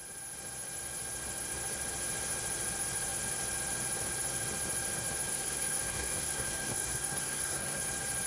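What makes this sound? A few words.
helicopter, machine gun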